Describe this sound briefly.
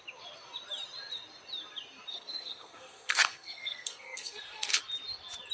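Small birds chirping, with many short calls that glide up and down.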